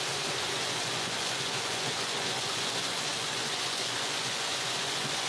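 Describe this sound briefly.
Heavy rain on a car, heard from inside while driving on a rain-soaked road: a steady, dense hiss.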